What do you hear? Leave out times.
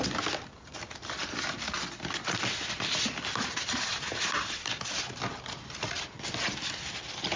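Black card panels of a gift box being folded and handled, with continual rustling, scraping and small clicks of card against card.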